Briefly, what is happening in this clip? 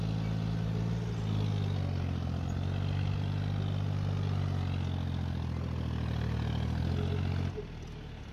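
Diesel tractor engines running under load, pulling cultivators through soil, with a steady low engine note.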